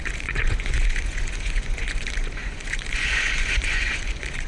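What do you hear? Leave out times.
Skis scraping and hissing over snow in uneven bursts as the skier turns.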